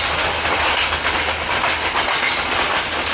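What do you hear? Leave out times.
A passenger train's wheels clattering over rail joints as the carriages pass close.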